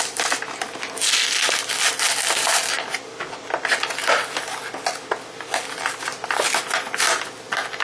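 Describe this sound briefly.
Action-figure blister pack being pried open by hand: the clear plastic blister and card backing crinkle and crackle with many sharp snaps.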